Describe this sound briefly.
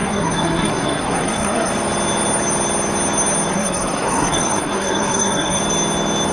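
A large vehicle engine running steadily at a constant pitch.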